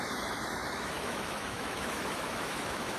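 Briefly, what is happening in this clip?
Steady rushing of a fast-flowing creek: an even hiss of moving water that never breaks.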